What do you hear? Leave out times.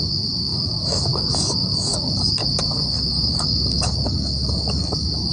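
A steady, shrill chorus of night insects in the forest, one unbroken high-pitched tone, with a few sharp clicks scattered through it.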